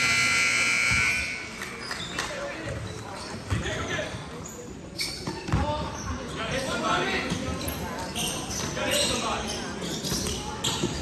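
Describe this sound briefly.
Indoor youth basketball game.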